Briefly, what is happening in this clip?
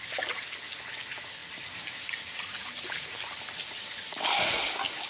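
Light splashing and trickling water as a hooked crucian carp is played and drawn in at the surface.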